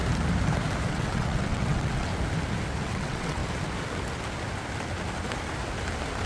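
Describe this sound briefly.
Steady rain falling on broad banana leaves, with low thunder rumbling.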